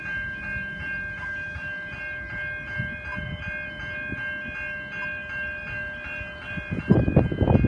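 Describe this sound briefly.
Level crossing warning bells ringing steadily as the steam locomotive R761 approaches, with irregular low rumbles.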